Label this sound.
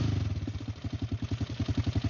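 ATV engine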